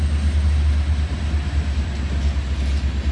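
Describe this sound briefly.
Freight cars of a Norfolk Southern manifest train rolling past at close range, a steady loud rumble of wheels on rail.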